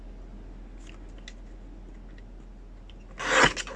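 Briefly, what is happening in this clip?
Paper handled on a cutting mat with a few faint ticks.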